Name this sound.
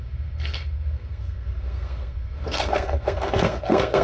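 plastic bag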